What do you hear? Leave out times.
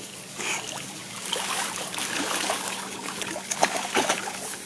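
A Rottweiler paddling and lunging through shallow water, making irregular small splashes and sloshes.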